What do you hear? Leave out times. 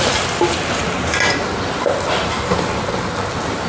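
Sugar syrup simmering in a pan with a faint steady sizzle, while ground cashews are tipped in and stirred with a wooden spatula, giving a dozen or so sharp scattered clicks and taps.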